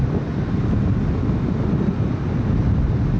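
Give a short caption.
Steady low rumble aboard the car ferry Calanthe Okushiri under way, its engines droning with rushing noise, with no clear change across the stretch.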